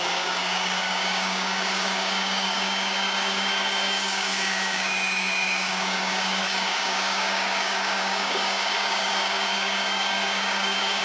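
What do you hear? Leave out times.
Electric drill-bit sharpener (SRD drill pointer) running steadily, its motor humming while a large drill bit, about half to 9/16 inch, is ground against the spinning wheel with a steady grinding hiss.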